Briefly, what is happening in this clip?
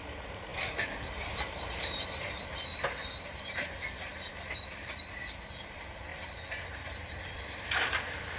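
Doosan DX140 wheeled excavator's diesel engine running steadily under working load as it digs and swings, with a faint steady high whine.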